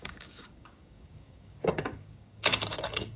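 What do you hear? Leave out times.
Small plastic and tin miniature kitchen pieces clicking and tapping as they are set down and fitted together on a toy table and counter. The light clicks come irregularly, singly or in quick little clusters, with short quiet gaps between.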